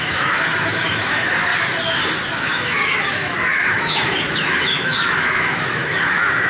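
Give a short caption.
A flock of crows cawing together, many calls overlapping in a continuous din.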